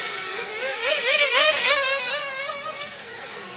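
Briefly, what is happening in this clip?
1/10-scale RC touring cars' motors buzzing at a high pitch that swoops up and down as they are throttled on and off through the corners.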